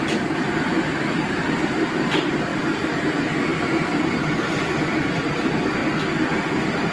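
Steady, loud roar of a commercial kitchen's gas wok range and exhaust hood, with a couple of faint clinks about a half and two and a half seconds in.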